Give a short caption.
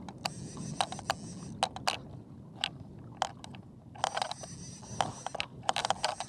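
Fishing reel clicking as line is cranked in against a hooked fish.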